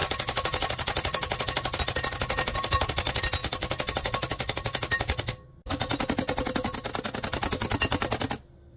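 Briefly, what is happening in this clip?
Wire balloon whisk beating egg whites by hand in a glass bowl: a fast, continuous rattle of the wires against the glass, in three long runs broken by two short pauses.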